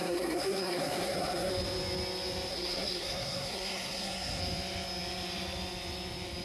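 Multirotor drone's motors and propellers whining steadily, with a slight dip in pitch about half a second in, then fading near the end.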